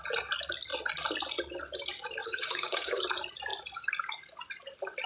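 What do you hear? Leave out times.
Small pond waterfall: water pouring from a spillway spout into a koi pond, a continuous splashing of falling water.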